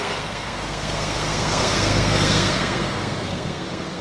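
Rushing outdoor noise with a low rumble, swelling to its loudest about two seconds in and then easing off.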